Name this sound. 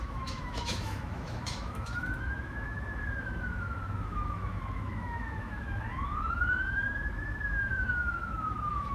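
siren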